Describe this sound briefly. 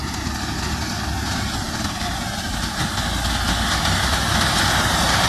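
Tractor diesel engine running with a front-mounted reaper cutting through standing wheat, growing louder as it draws near.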